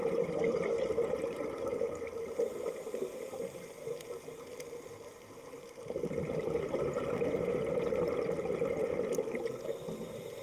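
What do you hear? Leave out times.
Scuba diver breathing through a regulator underwater.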